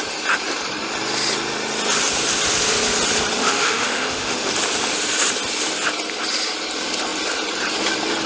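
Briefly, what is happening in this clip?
Enfield motorcycle riding steadily along a gravel dirt track: the engine runs at low speed under the crunch of the knobby front tyre on loose gravel.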